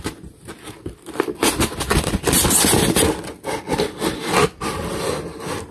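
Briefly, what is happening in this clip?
Cardboard box and its foam and plastic packing being handled: irregular scraping, rustling and crinkling as the box is opened and the contents pulled out.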